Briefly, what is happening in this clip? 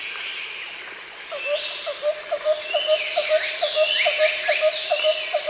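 Several birds singing and chirping, with repeated falling whistles and quick chirps over a steady high insect drone.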